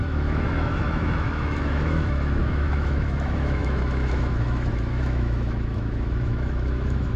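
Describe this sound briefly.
Motorcycle engine running under way, heard from the rider's position on the bike.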